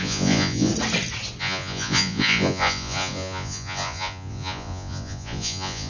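Two small dogs playing, giving short whimpering yips, with their claws clicking and scrabbling on a tile floor.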